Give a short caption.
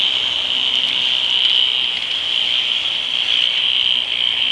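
K'NEX model car's small electric drive motors and plastic gear train running with a steady high-pitched whine that swells and fades a little as the car moves about.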